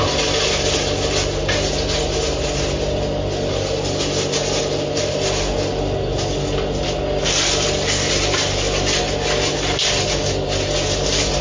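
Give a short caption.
Kitchenware clinking on a counter: a few sharp knocks.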